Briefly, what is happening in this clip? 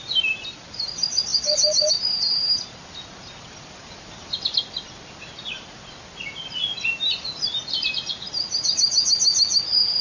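Songbirds singing.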